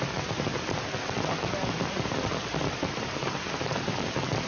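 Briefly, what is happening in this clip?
Heavy rain falling steadily in a dense, even hiss of drops.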